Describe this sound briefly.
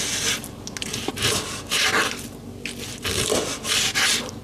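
Knife slicing beef tongue on a plastic cutting board.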